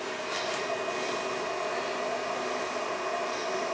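Qidi Tech X-one2 3D printer running a print: a steady, quiet mechanical hum with a few constant whining tones.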